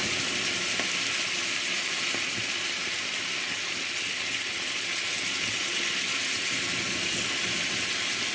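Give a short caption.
Salmon fillets sizzling on a hot cast-iron sizzling plate, a loud steady hiss and crackle of spitting fat.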